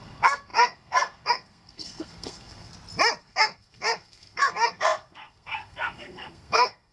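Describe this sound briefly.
Koolie and border collie dogs barking in play: short, sharp barks, mostly in quick runs of two to five, with brief pauses between the runs.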